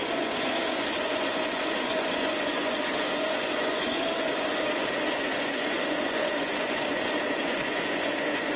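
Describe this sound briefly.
Countertop blender switched on and running steadily, puréeing firm tofu, water and cashews into a thick cream: a loud, even motor whine.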